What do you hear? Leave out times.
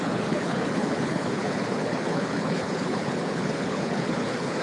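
Pacific surf breaking on a flat sandy beach: a steady, even rush of waves with no single wave standing out.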